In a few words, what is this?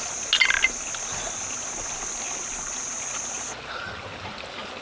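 insect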